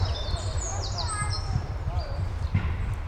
the nearby camping awakens, people rise tents and fix their lodges. forest ambience, frequently disrupted by aircrafts departing from Berlin Schönefeld airport.
(SD702, NT1A)
Berlin, Germany, March 2014